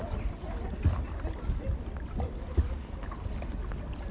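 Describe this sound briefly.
Sea kayak being paddled: paddle strokes splashing in the water, with a steady wind rumble on the microphone.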